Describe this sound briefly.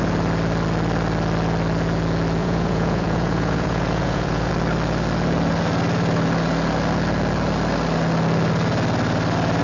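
Steady drone of the Scottish Aviation Twin Pioneer's two Alvis Leonides radial engines and propellers in flight, heard inside the cabin as a loud, even hum.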